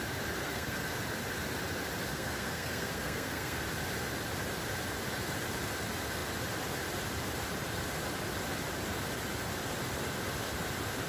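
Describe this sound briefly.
Floodwater of the Doubs rushing over a weir in a steady roar.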